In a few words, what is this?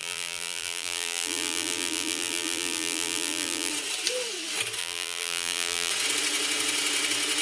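RC car motor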